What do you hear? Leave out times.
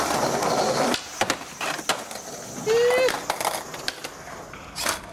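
Skateboard wheels rolling over tiled paving stones, with repeated sharp clacks of the tail popping and the board landing as tricks are tried.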